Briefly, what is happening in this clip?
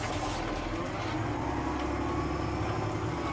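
Valtra Versu T213 tractor's diesel engine running steadily at the headland turn.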